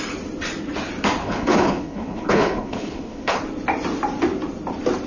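Wooden spoon knocking and scraping against a slow cooker's pot as chicken and onions are stirred: a string of sharp clacks, the loudest about halfway through.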